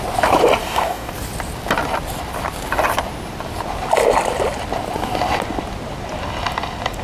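A hooked pike splashing at the water's surface as it is brought to a landing net: several brief splashes, with a couple of sharp clicks between them.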